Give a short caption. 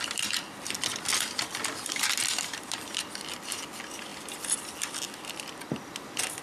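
Plastic parts of a transforming VF-1A Valkyrie figure clicking and knocking as armour pieces are handled and fitted onto its legs.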